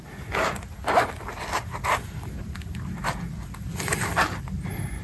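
A series of brief raspy rustling and scraping sounds, about six, the last the loudest, as hands handle hot dog buns and sausages on a plastic cutting board. A steady low rumble runs underneath.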